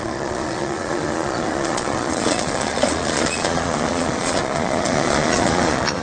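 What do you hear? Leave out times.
Level-crossing barriers raising.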